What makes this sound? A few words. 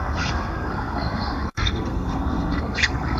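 magpie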